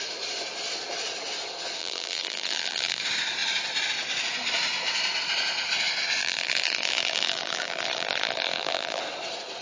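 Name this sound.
model steam train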